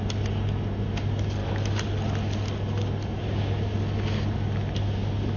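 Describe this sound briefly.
Steady low mechanical hum, with a few faint clicks and soft squishy sounds of food being handled.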